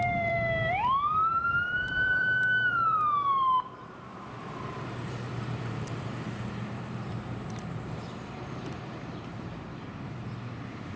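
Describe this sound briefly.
Fire engine siren wailing. The tone sinks.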